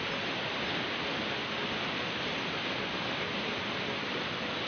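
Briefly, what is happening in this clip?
Rushing white water of a rocky river cascade close by: a loud, steady roar of water pouring over rock into a pool.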